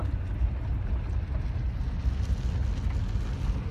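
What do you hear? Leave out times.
Car driving on a dirt road, heard from inside the cabin: a steady low rumble of engine and tyres on the gravel surface.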